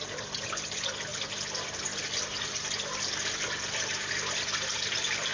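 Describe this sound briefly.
Whirlpool front-loading washing machine on a rinse cycle: water sloshing and splashing in the turning drum as a blanket tumbles.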